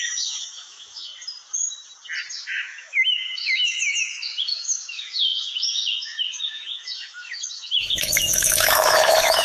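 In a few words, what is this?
birds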